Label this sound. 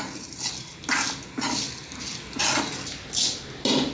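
spoon and pan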